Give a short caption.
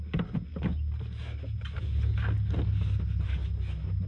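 A hard plastic intake airbox knocking, clicking and scraping against the engine bay as it is worked down into place.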